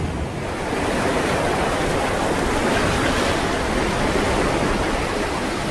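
Steady rush of sea waves and surf, with a heavier low rumble easing off about half a second in.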